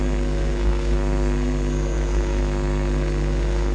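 Steady electrical hum with a faint hiss underneath, unchanging, picked up by the narration's recording chain.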